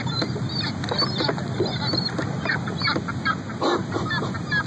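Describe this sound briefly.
Many short calls of distant waterbirds overlapping, over a low steady rumble.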